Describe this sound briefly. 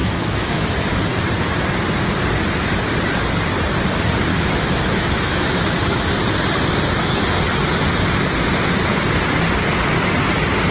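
Whitewater of the Sheep River rushing over and below the falls.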